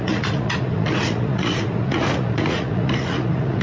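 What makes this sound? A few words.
spatula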